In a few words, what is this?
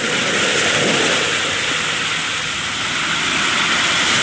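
rushing noise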